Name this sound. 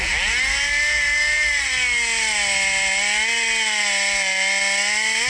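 chainsaw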